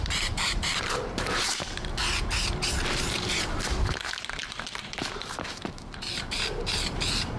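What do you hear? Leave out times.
Aerosol spray-paint can hissing in repeated stretches with short breaks between them as small fittings are coated black.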